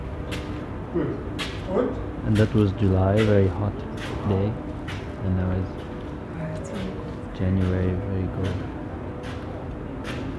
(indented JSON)
{
  "title": "returning to the Alexanderplatz TV tower in winter, Aporee workshop",
  "date": "2010-02-01 13:37:00",
  "description": "radio aporee sound tracks workshop GPS positioning walk part 6 winter 2010",
  "latitude": "52.52",
  "longitude": "13.41",
  "altitude": "43",
  "timezone": "Europe/Tallinn"
}